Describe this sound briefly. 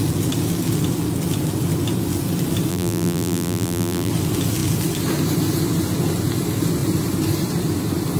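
Beef steak sizzling steadily on a hot teppanyaki iron griddle as it is sliced.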